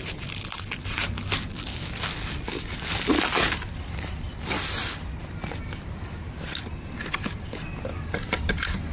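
Plastic bubble wrap being cut with scissors and torn open, crinkling and crackling, with a short tearing hiss about halfway through. This is followed by sparser handling clicks and a couple of sharp taps near the end as the packaging is handled.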